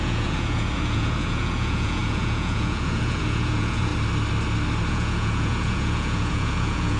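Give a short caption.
John Deere tractor's diesel engine running steadily under load while driving a forage harvester that is chopping alfalfa.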